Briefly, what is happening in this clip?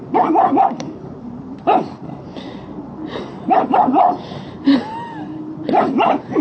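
Dog barking in short bursts, several times over.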